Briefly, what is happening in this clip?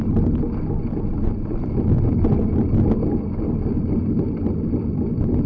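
Wind buffeting the microphone over the rumble of a bicycle rolling fast along a rough, partly snowy dirt trail, with a few sharp knocks and rattles as the bike jolts.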